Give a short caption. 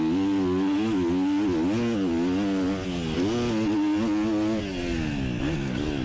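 KTM motocross bike's engine, heard close up from on the bike, revving up and falling off again and again as the rider works the throttle and shifts through gears around the track.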